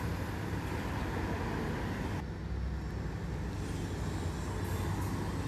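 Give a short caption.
Trolleybuses in city street traffic, with a steady rumble of tyres and road noise.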